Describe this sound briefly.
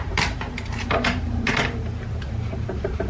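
Irregular small clicks and taps of a screwdriver working screws out of a laptop's plastic bottom case, with the loose screws clicking as they are handled and set down.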